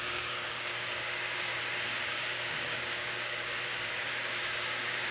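Steady hiss of diced sponge gourd sizzling as it sautés in a wok.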